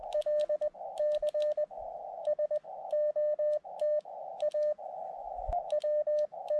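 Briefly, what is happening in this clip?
Morse code (CW) from a portable 10-watt ham radio: a single steady tone keyed rapidly in dots and dashes over narrow-filtered receiver hiss, with small clicks throughout and a couple of low thumps.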